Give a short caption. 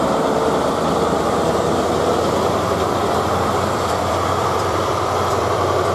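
Class 43 HST power car's MTU 16V4000 diesel engine running as the train pulls away from the platform.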